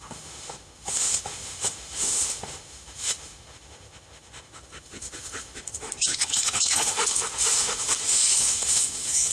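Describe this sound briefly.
A beagle and a Labrador at play, panting.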